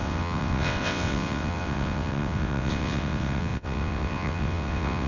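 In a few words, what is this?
streetcar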